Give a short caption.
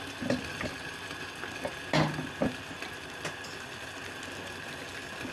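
Water heating toward the boil in a pot over a Vargo Triad alcohol stove: a steady hiss and simmer.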